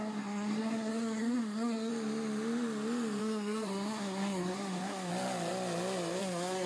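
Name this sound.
diesel truck engine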